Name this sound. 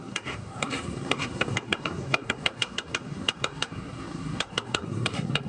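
spatula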